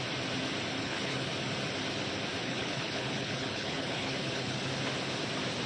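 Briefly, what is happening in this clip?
Rounded river pebbles pouring steadily from a barge's gravel heap through an opening, a continuous dense rattle of many stones sliding and clattering together.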